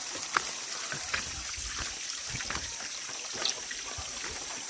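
Footsteps of hikers walking along stone rice-terrace walls: scattered soft clicks and low thumps over a faint steady hiss.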